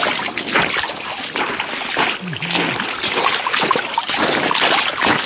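Footsteps splashing through a shallow stream as someone wades across it, in uneven steps over the trickle of running water.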